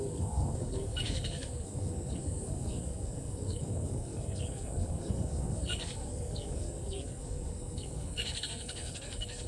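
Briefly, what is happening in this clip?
Birds calling.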